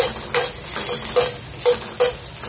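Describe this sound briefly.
Steel spoon stirring chopped okra frying in oil in a frying pan.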